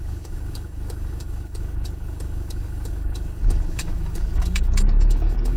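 Kia Sorento diesel engine heard from inside the cabin, running steadily at low revs, then pulling away about three and a half seconds in with its note rising and getting louder. A steady ticking about three times a second runs underneath.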